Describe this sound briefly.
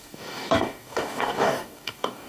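YETI stainless-steel tumblers and their lids being handled and set down on a desk: scattered metallic clinks and knocks.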